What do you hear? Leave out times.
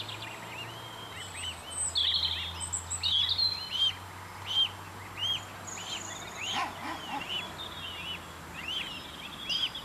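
Small birds chirping and singing: many short, high notes, some in quick runs.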